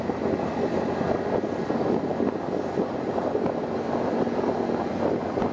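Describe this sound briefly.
Motorcycle on the move: steady wind rush over the windscreen mixed with the bike's engine running.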